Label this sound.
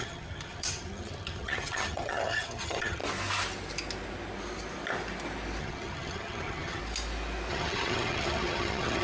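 hand tools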